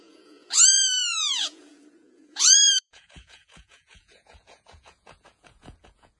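A cat meows twice, first a long call that rises and falls in pitch, then a shorter one, over a low rough rumble. After that come faint quick taps, about four a second.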